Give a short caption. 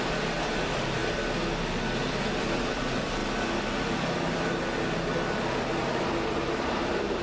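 A steady machine hum and rumble with several held low tones.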